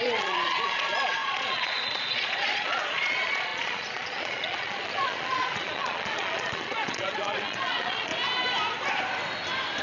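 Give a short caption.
Basketball game in a large hall: a ball bouncing on the court as it is dribbled, over a steady chatter of many voices from players and spectators.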